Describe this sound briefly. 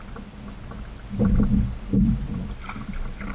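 Small waves slapping against the hull of a fishing kayak, with a few dull thumps.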